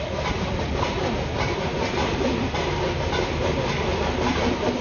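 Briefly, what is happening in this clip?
Live sound of a village festival procession: a dense, steady clatter of quick percussive strikes over crowd noise.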